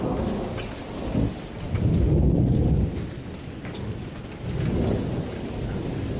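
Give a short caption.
Steady rain with two rolls of thunder.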